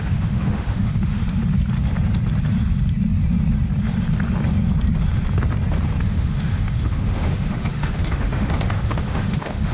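Wind buffeting the microphone of a riding mountain biker, with tyres rolling over dirt and many small clicks and rattles from the bike.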